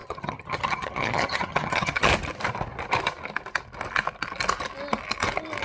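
Clear plastic toy packaging, a thin bag and a moulded blister tray, crinkling and crackling as hands squeeze and pull at it: a dense run of irregular sharp crackles.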